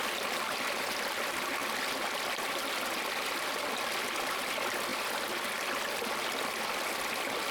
Sound effects > Natural elements and explosions
Sound of a New Hampshire river flowing
stream, brook, river, water